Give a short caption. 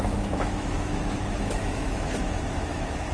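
Cabin sound inside a VR double-deck InterCity carriage.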